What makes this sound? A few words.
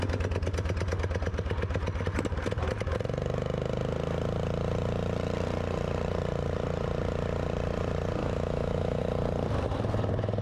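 bike engine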